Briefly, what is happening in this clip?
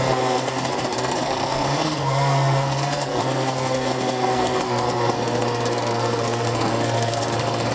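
125 cc KZ shifter kart's two-stroke engine racing, heard from on board: the pitch climbs and drops again and again as it is revved up and shifted through its six-speed gearbox.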